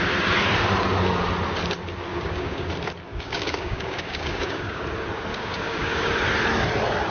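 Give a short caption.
Street traffic and wind rumble heard from a bicycle, picked up by a camera hanging loose on the rider's chest.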